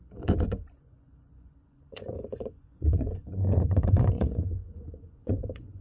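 Handling noise in a kayak as a baitcasting rod and reel are picked up and worked: a burst of rustling, a sharp click, then a longer stretch of low rumbling knocks, and another short burst near the end.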